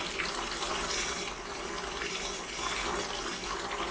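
Stand mixer running and churning cream that has just broken into butter, with the separated buttermilk sloshing and splashing around the bowl.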